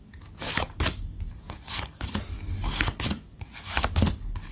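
Pokémon trading cards being handled and flipped through by hand: faint, irregular soft clicks and rustles of card against card.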